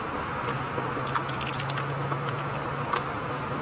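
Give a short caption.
Pressed gym chalk crumbling under gloved fingers: scattered small crunches and crackles over a steady background hiss.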